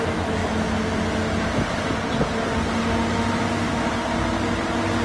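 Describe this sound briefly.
Boatyard travel lift's engine running steadily, a constant-pitched mechanical hum.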